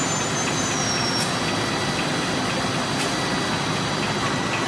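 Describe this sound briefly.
Steady running noise of an automated packaging line: roller conveyors and palletizing robot arms working, with a faint regular ticking over it.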